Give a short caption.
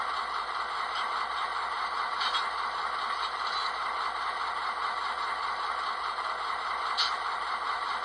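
HO-scale Walthers Mainline EMD SW7 model locomotive's sound decoder, through its small onboard speaker, playing a steady diesel idle.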